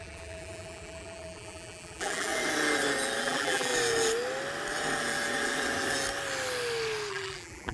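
Angle grinder grinding a weld on a steel pipe for about five seconds, starting about two seconds in. Its whine sags in pitch under load, then falls away as the grinding stops, with a click near the end. The grinding feathers the starts and stops of the weld.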